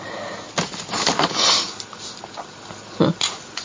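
Soft rustling with a few light clicks, then a louder tap, as hands handle paper and craft tools on a table.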